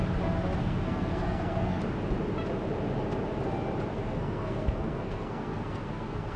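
A car running, with engine hum and road noise; the hum drops away about one and a half seconds in and the noise slowly fades.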